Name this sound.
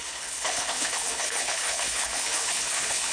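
model steam engine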